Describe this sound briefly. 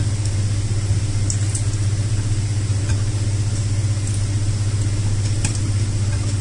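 Steady low hum, with a few faint clicks from chewing and from fingers picking grilled okra off a plate.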